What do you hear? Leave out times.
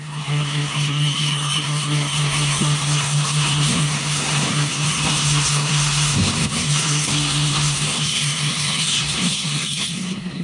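Automatic screw-driving machine at work.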